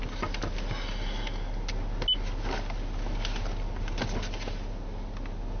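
Inside a stationary car's cabin: a few scattered sharp clicks and light knocks over a steady low hum, with one short high beep about two seconds in.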